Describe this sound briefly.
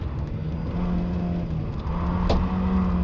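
Rally car engine heard from inside the cabin, running at steady revs.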